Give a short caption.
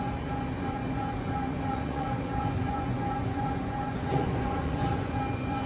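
Makino DA300 five-axis vertical machining centre milling a metal part under flood coolant: the spindle and cutter give a steady tone over a rumbling hiss of coolant spray and machine noise.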